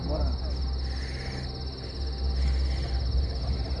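Cricket trilling steadily, a high, fast-pulsing trill that does not break, over a steady low rumble.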